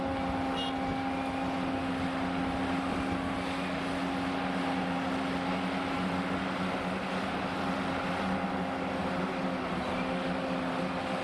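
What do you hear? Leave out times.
Liebherr R980 SME front shovel's diesel engine and hydraulics running steadily under load as it dumps overburden into a mining dump truck, swings back and digs.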